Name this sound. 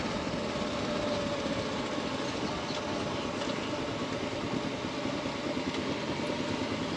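motorcycle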